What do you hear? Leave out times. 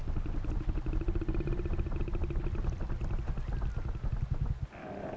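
Tyrannosaurus rex courtship call, a designed creature sound.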